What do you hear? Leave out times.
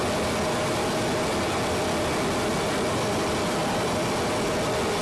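Steady in-flight aircraft noise heard from aboard: engine drone and rushing air, unchanging throughout, with a faint steady hum running through it.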